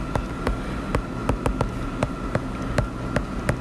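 Stylus tip tapping and clicking against a tablet screen while handwriting an equation, with a series of irregular sharp ticks, over a steady low room hum.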